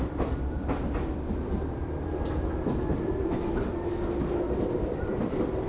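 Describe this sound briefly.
Running sound inside a Tobu 10000 series electric train's motor car: the traction motors and gears hum in a pitch that rises steadily as the train accelerates, over a low rumble, with the wheels clicking over rail joints now and then.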